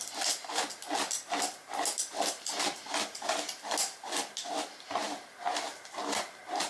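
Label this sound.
hairbrush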